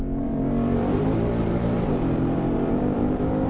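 2020 Shelby GT500's supercharged 5.2-litre V8 under hard acceleration in third gear, heard from inside the cabin. It comes on loud right at the start and pulls from about 3,700 to over 6,000 rpm.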